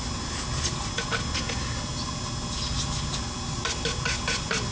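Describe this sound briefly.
A steady low machine hum.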